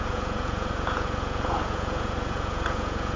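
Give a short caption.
Steady low hum with hiss, and a few faint short clicks scattered through it.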